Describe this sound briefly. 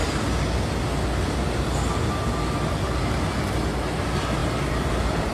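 Steady rumbling room noise of a gym floor, with a few light metallic clicks from the weight machines.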